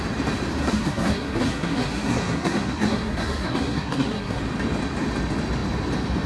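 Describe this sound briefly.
Freight train's tank cars and covered hopper cars rolling past: a steady rumble with the clickety-clack of wheels clicking over the rail joints.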